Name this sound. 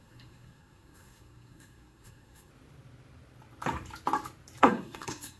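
safety razor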